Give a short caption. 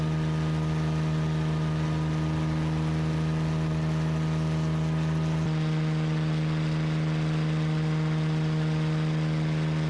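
Bell 47 helicopter's piston engine and rotor spooling up.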